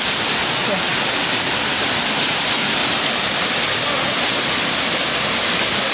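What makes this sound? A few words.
waterfall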